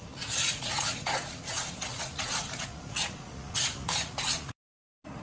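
Metal spoon stirring and scraping flour into sugar syrup in a steel pan: a run of short rasping scrapes against the pan, with a brief total dropout near the end.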